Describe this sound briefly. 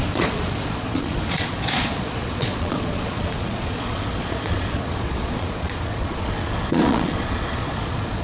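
Handling noise of a homemade cardboard watch-box piggy bank.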